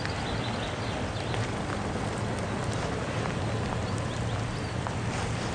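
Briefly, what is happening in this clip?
Light rain: scattered, irregular raindrop ticks over a steady hiss, with a low wind rumble.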